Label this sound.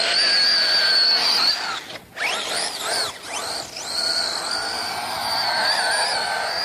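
RC car motor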